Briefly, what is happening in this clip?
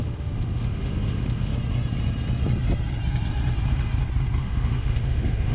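The 1960 Chevrolet Biscayne's engine runs with a strong low exhaust rumble throughout.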